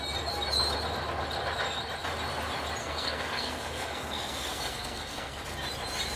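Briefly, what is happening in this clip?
Tracked heavy machine working: its diesel engine runs with a steady low drone under a continuous grinding clatter of steel tracks. A high-pitched squeal comes and goes over it.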